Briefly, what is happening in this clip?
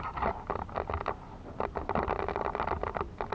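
Kittens' claws scratching and rustling on a filled woven sack as they climb and play on it.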